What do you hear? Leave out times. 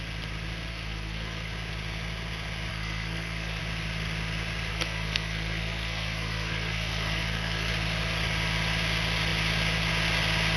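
Tractor engine running at a steady speed, growing gradually louder as the tractor approaches across a worked field.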